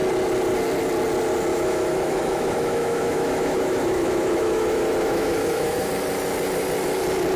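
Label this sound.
snowmobile engine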